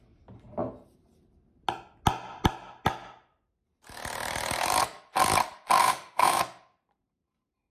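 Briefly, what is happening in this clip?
Power drill driving a screw into a wooden board.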